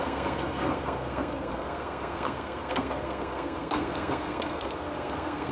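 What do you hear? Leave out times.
Tigercat 234B knuckleboom loader working, its engine and hydraulics running with a pitch that rises and falls as the boom swings, while pine logs knock and clatter together in the grapple and on the deck.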